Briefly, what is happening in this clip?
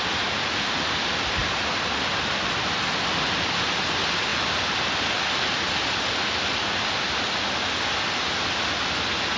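Steady, distant dull roar of a mountain waterfall running high after recent rains: an even rushing with no breaks.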